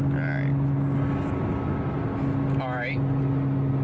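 Porsche Cayman S engine droning steadily with tyre and road noise, heard from inside the cabin while cruising on the highway. A brief rising voice sound comes about three seconds in.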